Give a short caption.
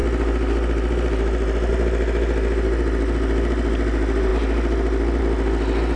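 BMW S1000RR sportbike's inline-four engine running at low road speed.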